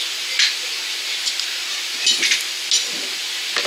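A handful of light clicks and clinks as a glass nail polish bottle and its cap are handled and set down, over the steady hiss of an electric fan.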